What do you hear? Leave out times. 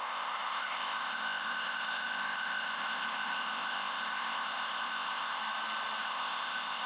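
Forward heat gun blowing hot air at close range: a steady whine of its fan motor over a hiss of rushing air.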